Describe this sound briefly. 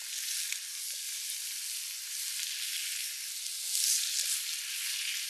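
Bacon sizzling in a cast iron skillet over campfire embers, a steady hiss full of small crackles and pops, with a wooden spatula stirring and scraping it now and then.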